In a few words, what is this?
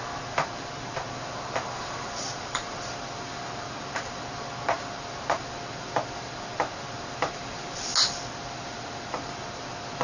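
ticking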